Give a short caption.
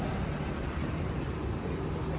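Steady road traffic noise, mostly low rumble.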